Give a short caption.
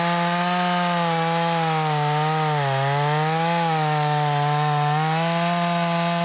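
Buffalo Sportsman Series 52cc two-stroke chainsaw running at full throttle while cutting into a tree trunk, its engine pitch wavering and sagging as the chain bites under load.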